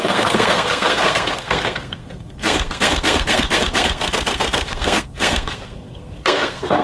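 A mailed parcel's paper and plastic wrapping being torn open and crinkled by hand: dense crackling at first, then a string of quick rustling strokes, and two last ones shortly before the end.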